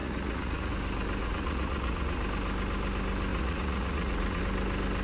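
Tractor diesel engine idling steadily with an even low pulse, after a short sharp burst of noise right at the start.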